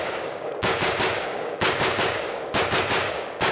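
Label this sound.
rifle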